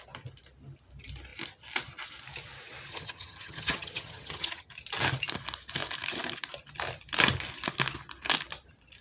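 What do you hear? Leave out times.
Utility knife cutting through packing tape and plastic wrap on a cardboard box, with the plastic crinkling and tearing. The sound comes as irregular crackles and sharp clicks, with short pauses between cuts.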